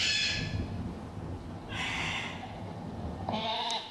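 Two short breathy huffs from a Bouvier dog, then near the end a single wavering sheep bleat played through the television's speakers.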